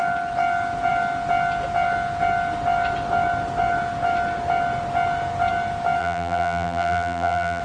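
Railway level-crossing warning bell ringing about twice a second, each ring starting sharply and fading, steady throughout. It is sounding because a train is approaching.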